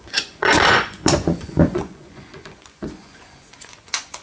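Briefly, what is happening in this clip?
Irregular clicks, knocks and metallic clinks from the metal and plastic parts of a homemade slingbow as its accessories are taken off and a spincast fishing reel is fitted.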